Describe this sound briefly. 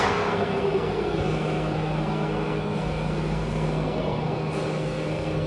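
Radio-controlled truck's sound module.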